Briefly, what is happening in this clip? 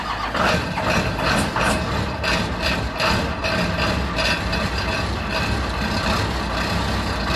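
Car crusher's engine starting.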